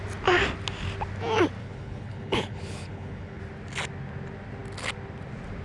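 Textile motorcycle gloves being pulled on and their cuff straps fastened: about six short rustling, scraping rips, roughly one a second.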